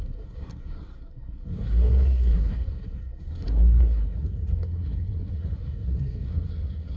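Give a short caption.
Daihatsu Terios 4WD engine running at low speed as the car crawls over a rutted dirt track.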